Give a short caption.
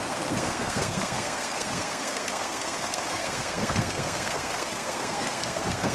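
Many fish thrashing and leaping in a crowded seine net in shallow water: a dense, continuous splashing patter. Heavier splashes come now and then.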